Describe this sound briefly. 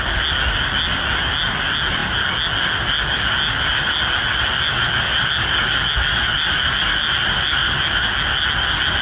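A dense chorus of many frogs calling without a break, a steady wall of fast-pulsing calls in which no single voice stands out.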